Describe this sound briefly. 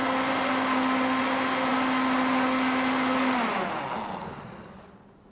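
Electric countertop blender running as it blends a pink fruit drink.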